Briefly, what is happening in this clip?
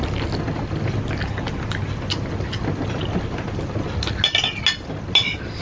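Eating sounds of a mouthful of instant noodles.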